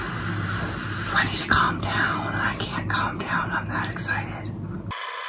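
A woman whispering softly, with a faint knock about one and a half seconds in.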